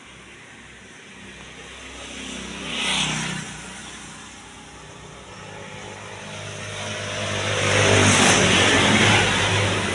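Road vehicles passing by: a short rise and fall of noise about two and a half seconds in, then a louder, longer pass from about six and a half to nine and a half seconds in. A few sharp knocks come near the end.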